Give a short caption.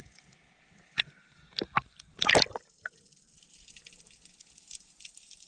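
Underwater sounds as a diver handles gear: irregular sharp clicks and knocks over bubbling water noise.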